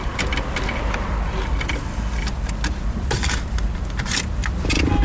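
Steady low rumble of a car's engine heard inside the cabin, with several sharp plastic clicks from the car stereo's buttons being pressed and a cassette tape being ejected from the deck; the loudest click comes about four seconds in.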